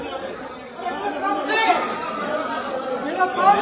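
Several people talking over one another in a tense scuffle, a confused mix of voices that grows louder about a second in.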